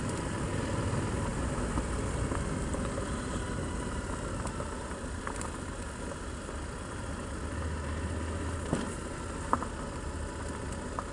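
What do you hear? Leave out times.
Motorcycle engine running as the bike rides along a gravel track.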